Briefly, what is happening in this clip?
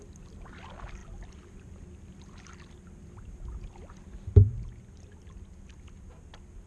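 Kayak paddle strokes in calm water: the blades dipping and splashing in a few soft bursts.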